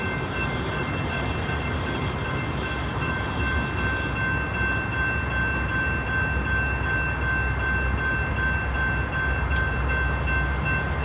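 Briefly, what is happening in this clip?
A pair of Metra F40PH-3 diesel-electric locomotives approaching at the head of a commuter train: a low engine rumble that grows steadily louder as the train nears. Thin, steady high-pitched tones sound throughout.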